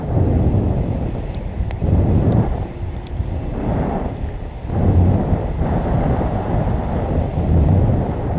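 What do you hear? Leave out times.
Wind rushing over the camera microphone from the airflow of a tandem paraglider in flight. It is a loud, deep buffeting that surges and eases irregularly.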